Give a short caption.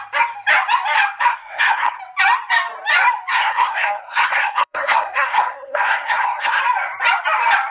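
Three small dogs barking together nonstop: rapid, high-pitched, overlapping barks with hardly a pause.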